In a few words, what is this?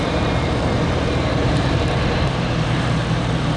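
propeller aircraft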